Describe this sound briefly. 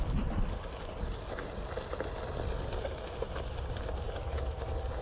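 Onewheel XR electric board riding along a bumpy dirt trail: the tyre rumbles over the ground under a steady hum.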